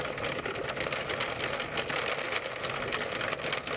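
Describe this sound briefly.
Mini Sprint race car's engine running hard and steadily at racing speed, heard loud from an in-car camera.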